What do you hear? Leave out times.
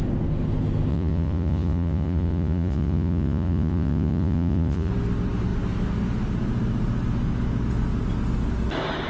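Motor vehicle engine running, heard from on board.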